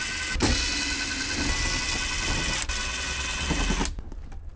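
Ridgid 18V cordless drill spinning steadily as it backs out the 7 mm screws holding a factory radio, with a sharp click just after the start; the motor stops about four seconds in.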